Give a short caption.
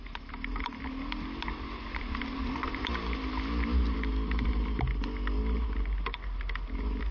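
Wind buffeting the microphone of a helmet camera on a 300cc two-stroke dirt bike, with the engine running muffled underneath.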